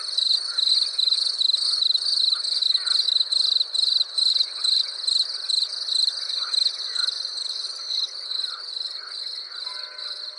Route du Mollard, Massignieu-de-Rives, France - juin 1999 orage et merle
Merle et orage, puis grillons.
Tascam DAP-1 Micro Télingua, Samplitude 5.1